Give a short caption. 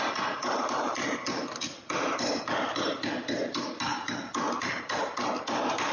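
Metal spoon scraping and chipping thick frost build-up inside a freezer, stroke after stroke.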